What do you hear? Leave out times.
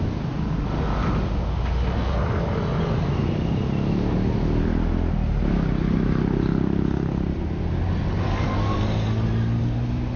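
An engine running close by over a constant low rumble.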